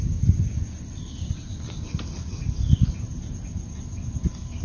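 Steady, high-pitched chorus of insects buzzing with a fast pulse, over a faint, irregular low rumble.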